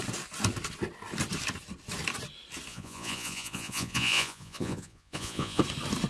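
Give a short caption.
Cardboard boxes being handled and shifted inside a shipping carton: scraping and rustling with irregular knocks.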